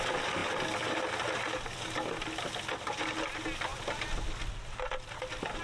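Stone and steel clattering as heavy earthmoving machinery works rock: rapid, irregular knocks and clanks, with a louder cluster about four to five seconds in.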